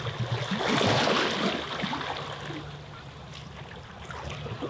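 Saltwater lapping and trickling along the shore, with one louder wash about a second in that fades away.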